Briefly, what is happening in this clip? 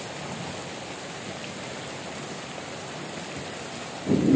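Heavy rain falling steadily.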